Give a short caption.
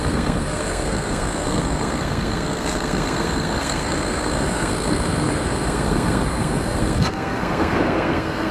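Wind rushing over the onboard camera of a model motor glider in flight, with a steady high whine from its motor.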